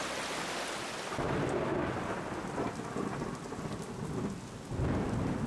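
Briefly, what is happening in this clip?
Two claps of thunder.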